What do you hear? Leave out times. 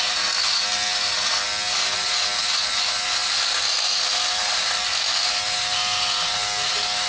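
A Philips Norelco Multigroom 7000 electric trimmer with its face trimmer head runs with a steady hum.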